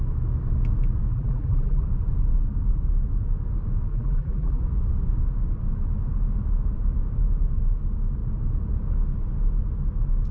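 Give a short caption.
Cabin sound of a 2024 Audi S3 on the road.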